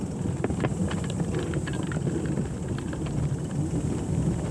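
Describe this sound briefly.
Steady low rumble of wind on the microphone and a bicycle's tyres rolling over a bridge deck.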